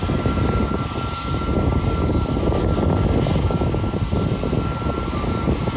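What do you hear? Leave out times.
Airbus A321 jet's engines running at taxi power as it rolls along the runway: a steady high whine over a low rumble that swells and dips.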